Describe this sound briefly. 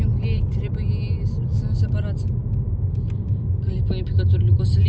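Steady low rumble of a car's engine and tyres, heard from inside the cabin while driving, with short pitched sounds coming and going over it.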